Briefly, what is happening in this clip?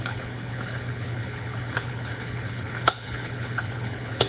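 Spiny dogfish fillets sizzling in butter in a nonstick frying pan on medium heat, with a knife scraping across the pan as it moves the butter around, giving a few sharp clicks.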